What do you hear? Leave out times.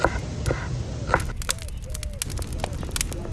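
A chef's knife chopping green onions on a wooden cutting board.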